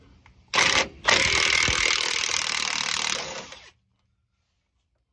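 Cordless DeWalt impact wrench hammering on a rusted sway bar link bolt to break it loose: a short burst, a brief pause, then a longer burst of about two and a half seconds that cuts off suddenly.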